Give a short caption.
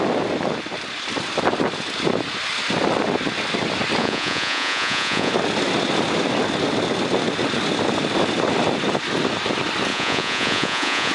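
Miniature railway train running along its track with a passenger aboard: a steady rushing rumble of wheels on rail.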